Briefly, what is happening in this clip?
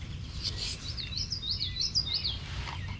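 Songbirds singing.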